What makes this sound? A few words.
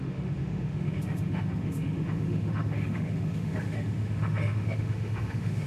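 vehicle engine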